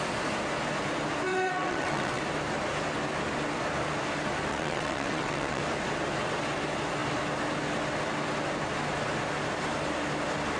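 V/Line N Class diesel locomotive's two-stroke V12 engine running with a steady, loud drone. A short horn toot sounds about one and a half seconds in.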